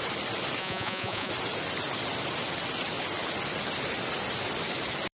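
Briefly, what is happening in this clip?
Small waterfall cascading over rocks into a stream pool.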